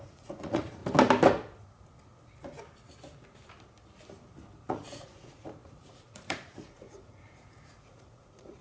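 Handling of an engine air-filter box and a new air filter: a burst of rustling and knocking near the start, then a few scattered sharp knocks and clicks as the filter is fitted.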